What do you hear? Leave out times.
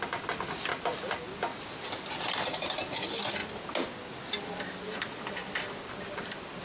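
Plastic and metal parts of an indoor TV aerial clicking and rattling as they are handled and fitted back together. The clicks come in quick, uneven runs.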